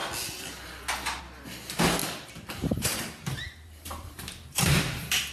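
A building door being opened and swinging shut, with several knocks and thumps; the loudest thump comes about four and a half seconds in.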